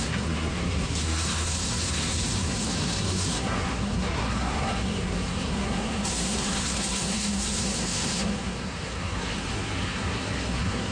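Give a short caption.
Metalworking by hand on a workshop floor.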